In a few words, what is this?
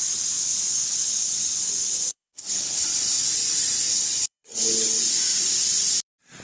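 hiss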